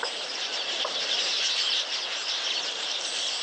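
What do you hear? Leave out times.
Wild birds calling in the bush.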